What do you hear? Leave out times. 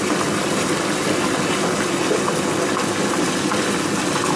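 Water simmering in a pan used as a double boiler to melt margarine in a cup.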